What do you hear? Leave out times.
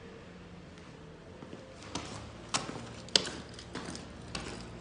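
A vehicle passes by.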